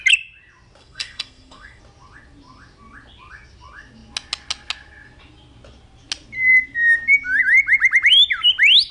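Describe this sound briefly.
White-rumped shama calling: short harsh chattering notes and series of sharp 'tạch' clicks.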